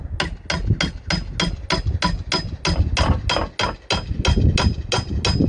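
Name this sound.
hammer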